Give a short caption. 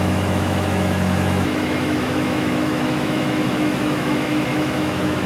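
Steady machinery drone on an aircraft carrier: engines and deck equipment running, a low hum of several steady tones over a wide noise.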